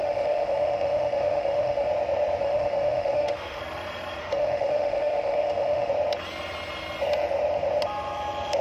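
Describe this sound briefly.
Huina remote-control toy excavator's electric gear motors whirring steadily as the boom and bucket move, cutting out briefly several times between moves.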